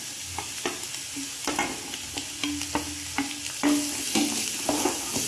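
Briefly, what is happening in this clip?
Chopped onion sizzling as it goes into hot mustard oil in a frying pan, with a wooden spatula scraping and tapping it off a steel plate in a run of sharp clicks.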